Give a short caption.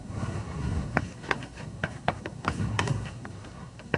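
Chalk writing on a blackboard: a rapid, irregular run of sharp taps and short scrapes as a formula is written, with dull low knocks under them.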